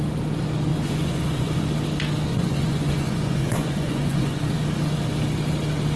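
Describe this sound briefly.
Shrimp and mushrooms sizzling in a nonstick frying pan, over a steady low hum.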